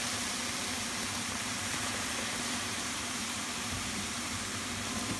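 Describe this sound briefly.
Onion, garlic and mushrooms sizzling as they are stir-fried in a hot pan.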